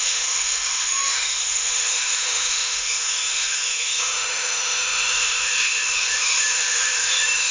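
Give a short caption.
Handheld angle grinder grinding welds flat on steel angle iron: a steady whine with a hiss of the disc on metal, its pitch wavering slightly.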